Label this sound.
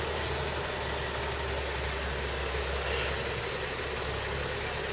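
backup alarm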